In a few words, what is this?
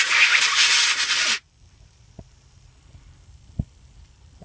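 spray can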